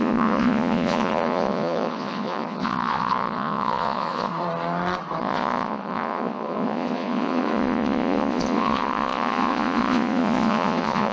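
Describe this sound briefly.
Drifting cars: engines revving up and down again and again while the tyres squeal and skid.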